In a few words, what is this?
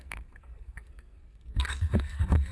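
water splashing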